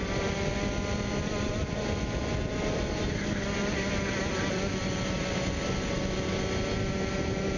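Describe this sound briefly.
Go-kart engine heard from on board, its pitch climbing as it accelerates and dropping as it slows, several times over.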